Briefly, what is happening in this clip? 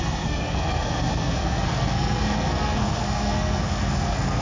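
Diesel engine of heavy earthmoving machinery running steadily.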